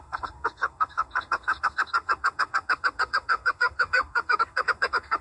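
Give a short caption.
Chukar partridge giving its rapid chuck call series.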